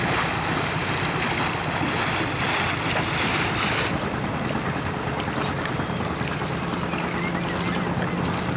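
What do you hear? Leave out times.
Wind on the microphone and rushing water over the steady drone of a boat engine, heard aboard a moving motorboat.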